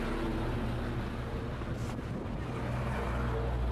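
An engine running steadily at a low pitch, with wind noise on the microphone; the low engine hum grows louder about three seconds in.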